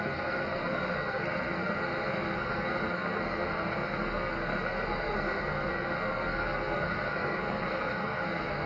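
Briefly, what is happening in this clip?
Clothes dryer running: a steady, even whooshing noise with a constant motor hum that does not change.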